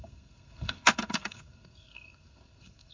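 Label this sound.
fishing line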